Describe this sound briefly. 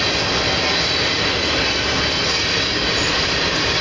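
Freight train of tank cars rolling past: steady, loud noise of steel wheels running on the rails, without horn.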